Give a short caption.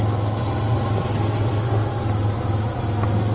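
Steady low mechanical hum.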